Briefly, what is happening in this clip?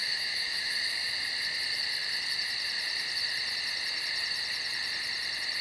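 Night insect chorus.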